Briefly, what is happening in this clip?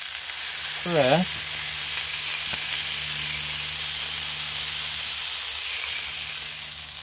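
Balls of ground beef mixed with breadcrumbs sizzling on a hot Blackstone flat-top griddle while a metal spatula presses them flat, with a few scrapes and knocks of the spatula on the steel.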